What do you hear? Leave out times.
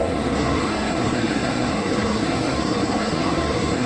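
A steady mechanical hum with several constant tones over a noise bed, like a motor or engine running.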